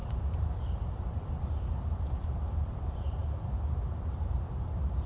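Steady, unbroken high-pitched drone of a chorus of insects, over a low steady background rumble.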